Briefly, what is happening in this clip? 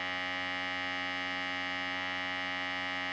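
Electric hair clippers running with a steady, even buzz.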